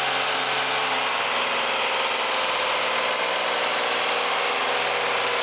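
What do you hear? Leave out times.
Vintage tractor engine running steadily at low revs as the tractor moves slowly along.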